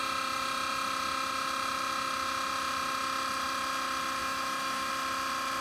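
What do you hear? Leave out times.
Grizzly G0759 milling machine cutting a pocket in a metal plate with an end mill: a steady, loud whine of spindle and cutting with several held tones.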